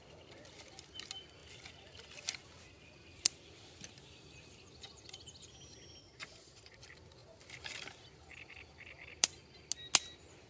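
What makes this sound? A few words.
birds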